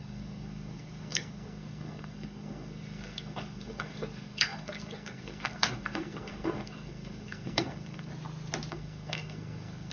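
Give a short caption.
Snow crab leg shells cracking and snapping as they are broken apart by hand, with wet clicks and crunches.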